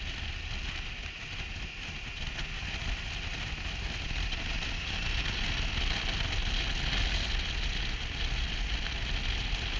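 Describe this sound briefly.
Motorcycle riding at road speed: wind rushing over the microphone with a low rumble, the engine running steadily underneath.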